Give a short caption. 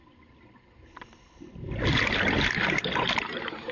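Scuba diver's regulator exhausting.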